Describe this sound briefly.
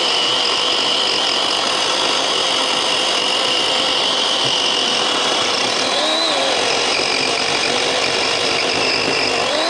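DeWalt DCCS620 12-inch 20V brushless battery chainsaw cutting through a fallen log. The motor and chain run steadily, and their pitch dips briefly a few times as the chain loads up in the wood.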